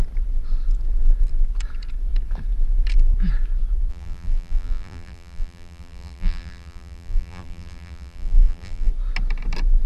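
Small waves lapping and splashing against a plastic kayak hull, with a steady low rumble and scattered small clicks and knocks.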